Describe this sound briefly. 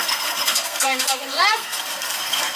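Spinning bike's flywheel and drive whirring steadily as it is pedalled fast through a hard interval, with scattered light metallic clicks.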